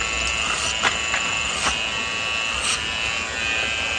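Electric hair clippers buzzing steadily as they crop a child's hair short, with a few faint ticks about a second apart.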